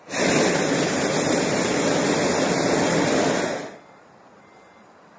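Hot-air balloon's propane burner firing in a single blast of about three and a half seconds: a loud, steady rushing that starts abruptly shortly after the start and cuts off again.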